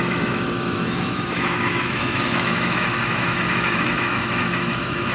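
Embraco hermetic refrigerator compressor running with a steady hum while the system is charged with R600a refrigerant.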